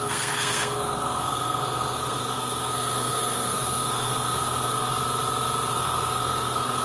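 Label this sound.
airbrush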